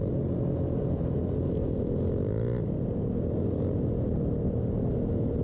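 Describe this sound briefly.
Pit bike engines running steadily as a group of riders cruises along, with the nearest bike loudest.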